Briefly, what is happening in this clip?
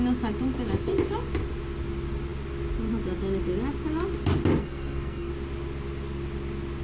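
Steady hum of an electric fan running.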